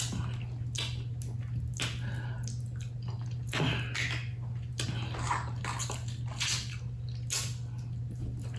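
A person eating saucy shrimp and snow crab with her fingers: quiet wet chewing, finger-licking and lip smacks, heard as scattered brief, irregular clicks. A low steady hum runs underneath.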